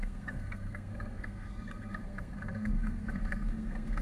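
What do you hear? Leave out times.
Riding noise of a bicycle along paved and brick walkways: a steady low rumble with many small rattles and clicks.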